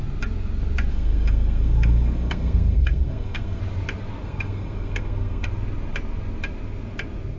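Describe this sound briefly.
1960 Seiko 30-day calendar pendulum wall clock running, its escapement giving steady, even ticks.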